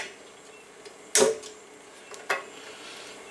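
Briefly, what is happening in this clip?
Metal hand tools being handled on an air compressor's pump head.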